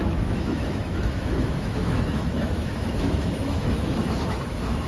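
Steam train with a vintage coach rolling past at close range: a steady rumble of wheels on the track with light scattered clanks.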